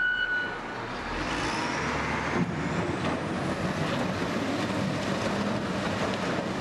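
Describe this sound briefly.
Wheel loader's diesel engine running steadily under load as it works through demolition rubble, with a whine that rises and falls.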